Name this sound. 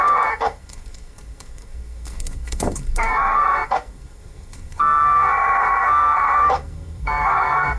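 packet radio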